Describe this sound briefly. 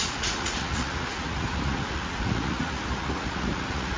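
Steady low rumbling background noise with no clear source.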